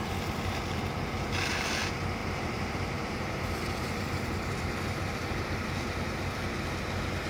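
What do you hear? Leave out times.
Fire engines' diesel engines running steadily, working their pumps, a constant low hum.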